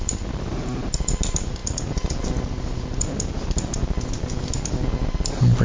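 Light, scattered clicks from a computer mouse and keyboard, a few a second at irregular spacing, over a faint low hum; a man starts speaking right at the end.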